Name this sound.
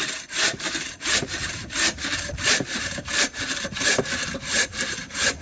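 bow saw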